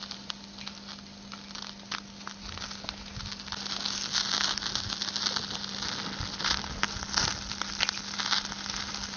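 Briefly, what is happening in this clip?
Raw aigamo duck slices sizzling and crackling on a wire grill over molded charcoal briquettes.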